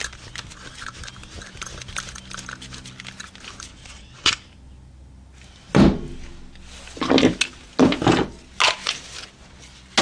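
Hard knocks and thunks from a string trimmer being dismantled, about eight loud, irregular blows starting about five and a half seconds in, after faint small clicks and one sharp click.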